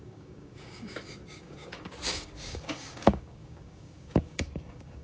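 Rustling, then several sharp knocks and clicks, the loudest a little past the middle: a phone camera being picked up, moved and set down.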